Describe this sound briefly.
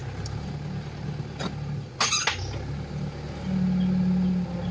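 Mahindra Yuvo tractor's diesel engine running steadily under the load of raising a hydraulic tipper trailer full of soil.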